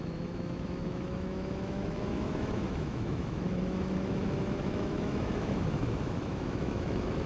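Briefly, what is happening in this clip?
Kawasaki Ninja 1000's inline-four engine running under way.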